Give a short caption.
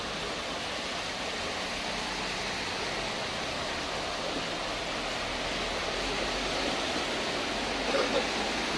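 Steady rushing hiss of a waterlogged street, with vehicles splashing through standing water.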